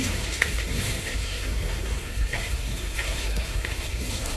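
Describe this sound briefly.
Large warehouse store ambience: a steady hiss over a low hum, faint distant voices, and scattered light clicks and rattles from a metal shopping cart being pushed.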